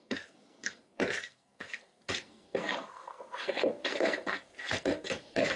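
A fork mashing and stirring a thick deviled-egg filling of egg yolk, liver pâté and mayonnaise in a plastic bowl: about a dozen irregular squishing, scraping strokes.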